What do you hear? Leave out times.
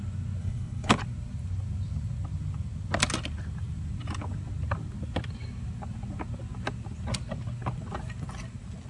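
Hands working car wiring and a plastic screw-on wire connector: scattered small clicks, ticks and plastic rustles, a few sharper clicks among them, over a low steady hum.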